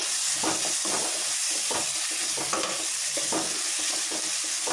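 Diced vegetables sizzling in hot oil in a wok while a spatula stirs and tosses them. The steady sizzle is broken by irregular scraping strokes of the spatula against the pan.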